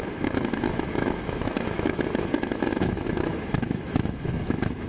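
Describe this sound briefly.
A computer-timed starmine fireworks barrage.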